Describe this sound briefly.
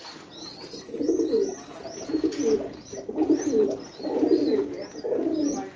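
Fantail pigeons cooing.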